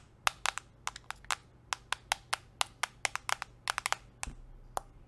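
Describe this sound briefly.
Metal nail rings tapping and clicking on a smartphone.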